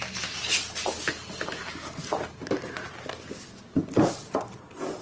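Large sheets of scrapbook paper rustling and crackling as they are handled and lifted off a cutting mat, with a louder knock about four seconds in.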